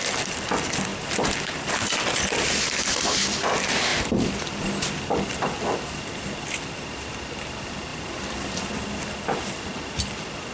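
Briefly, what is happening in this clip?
Small metal rings of a chainmail arm guard clinking and rustling against each other as it is handled and flexed on the forearm.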